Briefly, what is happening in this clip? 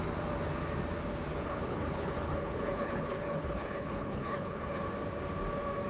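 Racing powerboat engines running flat out at steady high revs, a sustained drone with a steady whine over a rumble.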